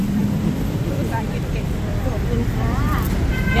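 Road traffic on a city street: a steady low rumble of passing cars and motorbikes, with voices talking quietly over it that grow louder near the end.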